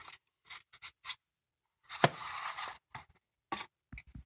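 Handling of a VHS tape box and cassette: plastic and cardboard rubbing and scraping in short strokes, with a longer scrape and one sharp click about two seconds in, then a few soft knocks near the end.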